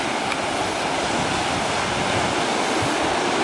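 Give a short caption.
Ocean surf breaking on rocks, a steady wash of waves.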